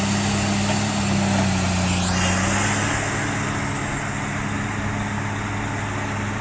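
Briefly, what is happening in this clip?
Komatsu PC300 hydraulic excavator's diesel engine working as it loads coal into a dump truck.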